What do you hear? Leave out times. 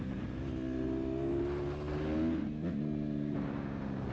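Honda CRF150R dirt bike's single-cylinder four-stroke engine under way.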